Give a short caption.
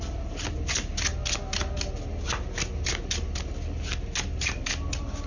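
A deck of tarot cards being shuffled by hand: a quick, irregular run of card-on-card snaps and flicks.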